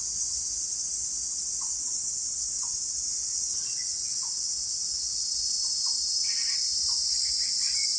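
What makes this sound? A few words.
insects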